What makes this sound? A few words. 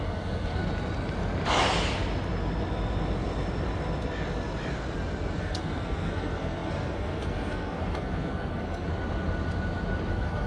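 diesel locomotive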